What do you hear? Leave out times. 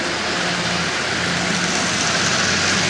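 Propeller-driven model rail car running at half power: a steady whirr of its small electric motor and spinning propeller as it pushes a loaded train of cars along the track, running smoothly.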